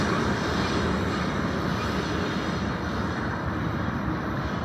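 Freight train's last cars rolling away on the rails, a steady wheel-and-rail noise that slowly fades and dulls as the train recedes.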